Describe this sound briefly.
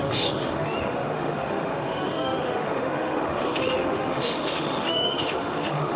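Scattered short chirps and calls of tropical forest birds over a steady background hiss, with a thin continuous high-pitched tone running underneath.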